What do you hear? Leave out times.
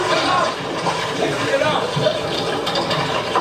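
Film soundtrack playing from a wall-mounted TV and picked up across the room.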